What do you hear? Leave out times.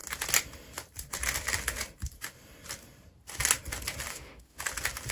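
QiYi Valk 3 Elite 3x3 speedcube being turned rapidly in the hands: quick runs of light plastic clicking and clacking as the layers turn, broken by brief pauses.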